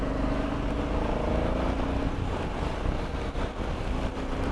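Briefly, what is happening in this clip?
Motorcycle riding on a rain-soaked road as heard from a helmet camera: engine running with its pitch rising and falling, under steady wind and wet-tyre hiss.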